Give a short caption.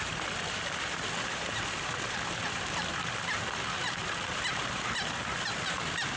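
Steady rushing outdoor water ambience at a pond.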